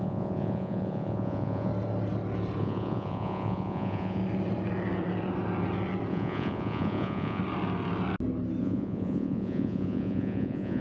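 Motorboat engine running steadily. A brief break about eight seconds in is followed by the engine sound at a slightly higher pitch.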